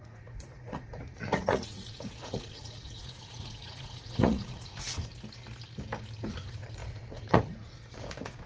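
Plastic gravity pet waterer being set in place and filling its dish: sharp knocks of the bottle against the base, with water gurgling as air bubbles up into the bottle. The loudest knocks come about halfway through and again about three quarters of the way through.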